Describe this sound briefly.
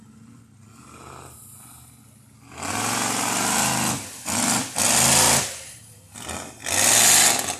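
Jeep engine revving hard in repeated surges, rising and falling, as it spins its mud tires through a mud pit.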